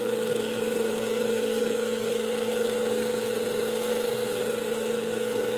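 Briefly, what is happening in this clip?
Belt-driven dynamic balancing machine spinning a large Caterpillar GT5733 turbocharger cartridge assembly at steady speed: a constant whirring hum with a strong steady tone. The rotor carries a test weight that deliberately throws it out of balance.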